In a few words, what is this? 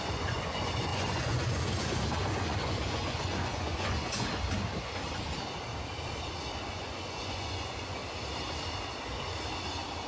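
freight train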